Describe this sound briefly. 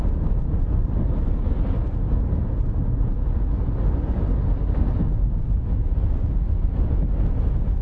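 Steady road and engine noise inside the cabin of a moving Mercedes car, a deep even rumble with no breaks.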